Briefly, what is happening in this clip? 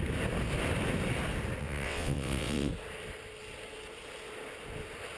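Wind buffeting a helmet-mounted GoPro's microphone as the skier races down the slope, mixed with the hiss and scrape of skis over the snow.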